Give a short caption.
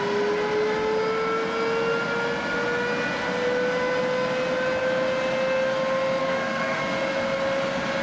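Rolls-Royce Derwent Mk 8 turbojet spooling up during a start.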